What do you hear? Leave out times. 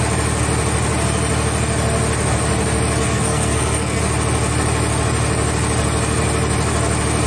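Hydraulic power unit of a scrap car shell baler running with a steady drone as its grab crane handles a car shell.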